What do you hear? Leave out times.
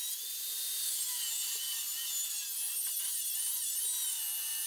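Angle grinder with a cutting disc slicing through the steel wall of a small propane bottle. Its whine wavers up and down as the disc bites into the metal.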